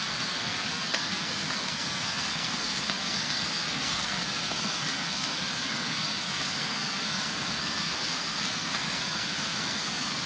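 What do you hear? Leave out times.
Steady rushing outdoor background noise.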